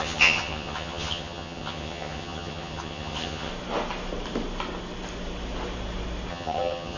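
Scattered small clicks and taps of a baby macaque handling and eating food on a wooden tabletop, the loudest about half a second in. Near the end come three short, high squeaks.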